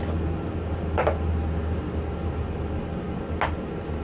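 Two short, sharp clicks as meerschaum pipes and a pipe case are handled, a softer one about a second in and a louder one near the end, over a low steady hum.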